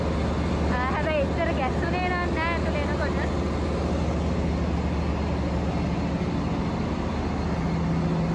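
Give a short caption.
Tri-Rail diesel-electric locomotive idling at the platform, a steady low engine hum whose pitch shifts slightly now and then.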